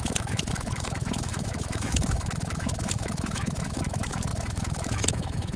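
Steady low rumble with a handful of scattered sharp clicks from a computer keyboard being typed on.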